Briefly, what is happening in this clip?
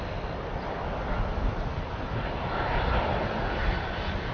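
Boeing 737-800's CFM56 jet engines landing.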